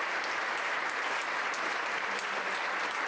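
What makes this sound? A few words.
audience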